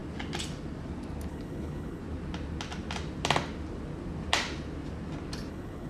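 Small precision screwdriver backing out the hard-drive screws of a Dell Inspiron 15 5000 laptop: scattered light metallic clicks and ticks of the bit and screws, with a short rattling run of clicks just past halfway and one sharper click about two-thirds through, over a steady low hum.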